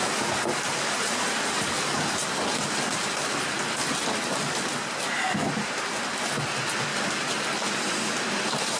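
Steady wind noise with scattered sharp metallic clicks and taps as iron nails are worked out of an old oak boat frame with pincers; a quick cluster of sharper taps comes near the end.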